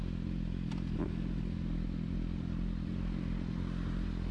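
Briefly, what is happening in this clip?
Suzuki GSX-R1000R inline-four engine idling steadily while the bike stands still.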